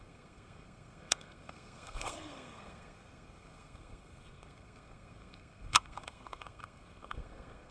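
Baitcasting reel during a cast: a click about a second in, then the spool's whirr falling in pitch as the line pays out. A sharp click about five and a half seconds in is the loudest sound, followed by a few lighter clicks.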